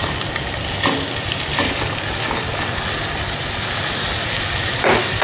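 Minced meat sizzling in melted butter in a pot, a soft steady frying hiss. About four and a half seconds in, a few sharp knocks and scrapes of a spatula against the pot as the meat is stirred.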